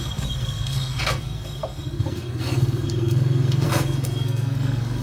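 A motor or engine running steadily with a low, pulsing drone, and a few short sharp clicks over it.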